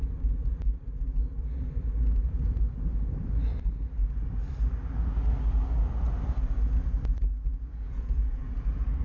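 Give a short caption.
Wind rumbling and buffeting across the microphone of a handlebar-mounted camera while riding along a road, with road noise underneath.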